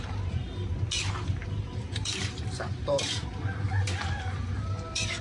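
Metal ladle clinking against a large aluminium wok several times while stirring pork simmering in broth.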